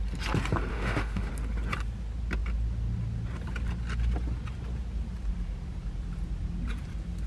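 Crunchy chewing of crispy fried chicken, with scattered sharp crackles and small handling clicks, over a steady low rumble inside a car.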